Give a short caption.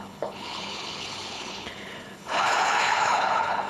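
A woman breathing deeply and audibly while holding a yoga hip stretch.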